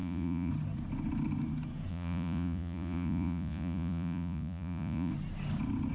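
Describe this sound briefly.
Sport-fishing boat's engine running steadily, a continuous low drone with a faint higher hum above it.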